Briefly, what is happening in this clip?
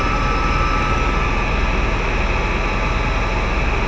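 Tour helicopter in cruise flight heard from inside the cabin: a loud, steady drone of engine and rotor noise, heavy in the lows.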